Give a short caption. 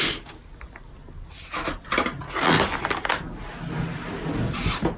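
Large stiff paper pages of a spiral-bound photo album being handled and turned by hand, giving a few brief papery rustles and swishes.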